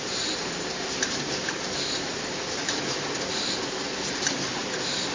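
ZB302 packing machine running: a steady mechanical whir, with a short hiss and a sharp click repeating about every one and a half seconds as it cycles.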